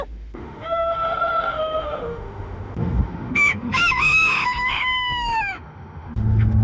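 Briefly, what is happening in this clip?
Roosters crowing one after another, about a dozen long crows from several different birds, differing in pitch and length.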